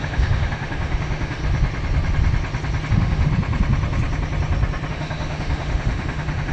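Wind rumbling unevenly on the microphone over a faint steady mechanical hum.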